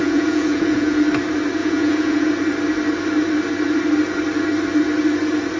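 Steady machine hum with a faint hiss, unchanging throughout.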